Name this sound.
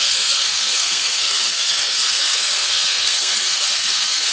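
welding arc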